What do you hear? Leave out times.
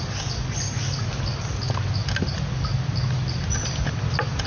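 Close handling sounds of basting a raw chicken with a frayed stalk brush and tongs: soft wet dabbing and scattered small clicks.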